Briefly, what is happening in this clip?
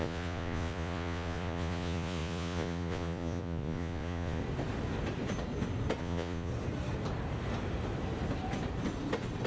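Double-stack intermodal freight cars rolling past close by: a steady rumble of steel wheels on rail, with frequent sharp clicks and clatter as the wheels cross the rail joints.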